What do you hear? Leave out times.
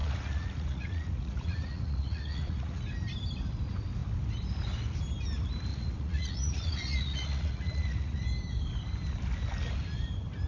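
Birds calling in short, frequent chirps over a steady low rumble.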